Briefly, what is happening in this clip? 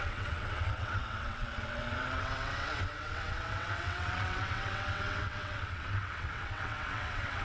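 Rotax Max 125cc two-stroke kart engine at racing speed.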